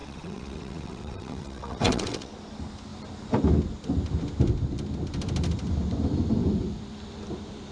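Low rumbling thumps, loudest in the middle of the stretch, while a spinning reel is cranked to bring a fish in. Twice there is a short run of rapid clicking from the reel.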